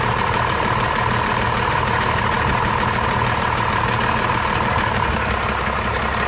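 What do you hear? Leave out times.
1989 first-generation Cummins 12-valve 5.9 L inline-six turbo diesel idling steadily while warming up after a cold start.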